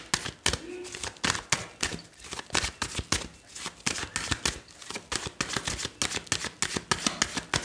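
A deck of tarot cards being shuffled by hand: a quick, uneven run of card snaps and flicks, several a second, stopping just before the end.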